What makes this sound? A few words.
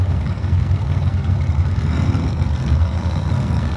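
truck engine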